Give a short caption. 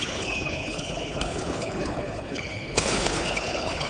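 Badminton rally.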